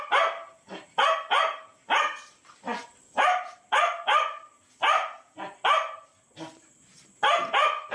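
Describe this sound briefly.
Dog barking over and over in quick runs of several barks, with short pauses between runs: excited barking at feeding time, waiting for the food bowls.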